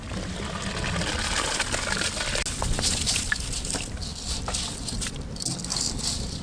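Wet rice poured from a metal bowl into a large aluminium pot of boiling water, sloshing and trickling, with a couple of sharp clicks, the loudest near the end.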